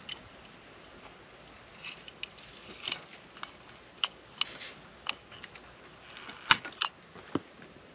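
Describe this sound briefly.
A string of irregular sharp clinks and clicks, hard objects knocking together.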